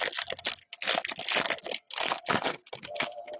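Foil wrapper of a 2019 Topps Inception trading card pack being torn open and crinkled by hand: a run of irregular crackling rustles.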